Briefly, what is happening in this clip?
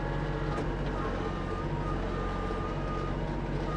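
Kubota LX2610 compact tractor's three-cylinder diesel engine running steadily while the front loader works the grapple, with a steady whine that shifts in pitch now and then.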